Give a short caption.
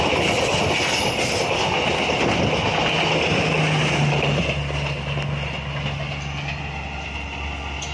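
Passenger coaches of a Vietnamese express train rolling past close by, their wheels running on the rails in a dense, steady noise.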